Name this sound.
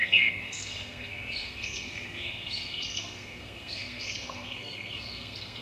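bird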